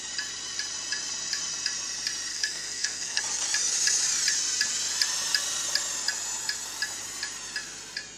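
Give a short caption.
Turn-signal clicking effect from the Turbo Racing C50 1:76 RC semi truck's sound module.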